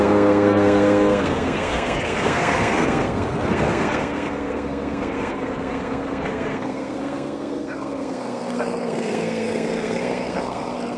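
49cc two-stroke pocket bike engine on a bicycle running hard under load up a hill. About a second in its note drops lower and then wavers up and down, with wind and road noise.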